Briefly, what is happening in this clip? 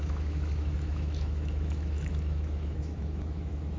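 Spice paste sizzling in a hot frying pan as it is stirred with a wooden spatula.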